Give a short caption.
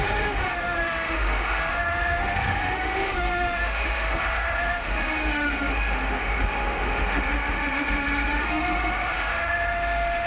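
Engine of an Elkmann Performer single-seater race car heard from the cockpit at racing speed, its revs climbing through the gears and dropping away under braking several times.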